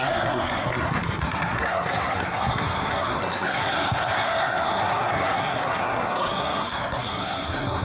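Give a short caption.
Volleyball rally on an indoor hall court: the ball is struck several times in sharp slaps.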